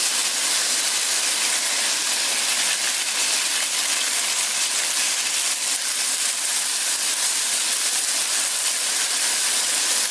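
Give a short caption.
Mushrooms cooking in a frying pan on a gas stove, with a steady sizzling hiss.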